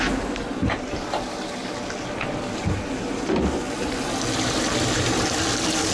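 Kitchen faucet running into a stainless steel sink, testing a drain line just cleared of grease, the water growing louder toward the end. A few knocks before it, the loudest a single thump about three seconds in.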